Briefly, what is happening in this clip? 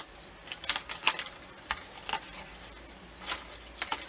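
Irregular small clicks, ticks and crinkles from hands working a roll of glue dots, pulling the strip off the roll, and handling cardstock on a tabletop.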